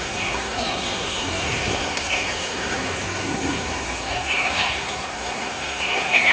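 Birds chirping in short, downward-sliding calls every second or two, the loudest pair about six seconds in, over a faint, steady low hum of outdoor background.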